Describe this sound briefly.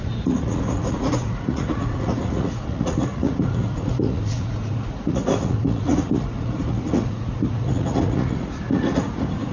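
Feathered dip pen scratching across paper in short, irregular strokes of handwriting.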